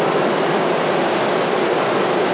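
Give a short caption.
Steady rushing noise of sea surf breaking on a sandy beach.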